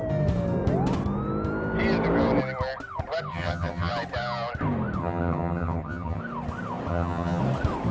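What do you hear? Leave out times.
Police siren.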